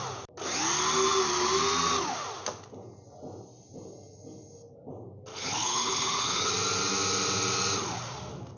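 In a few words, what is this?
toy plane motor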